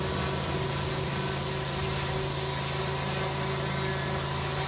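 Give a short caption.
Pressure washer running steadily, its twin-headed turbo lance blasting a jet onto block paving: a constant hiss of spray on the blocks over a steady machine hum.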